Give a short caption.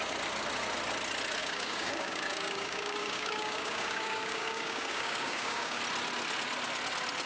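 Engine of a Hanomag WD steel-wheeled tractor running steadily under load as it pulls a plough, mixed with the voices and chatter of people around it.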